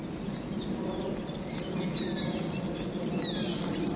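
Birds chirping outdoors, several quick high calls sliding downward in the second half, over a steady low background rumble.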